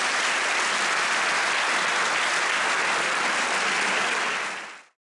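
Audience applauding steadily, fading out quickly a little after four and a half seconds in.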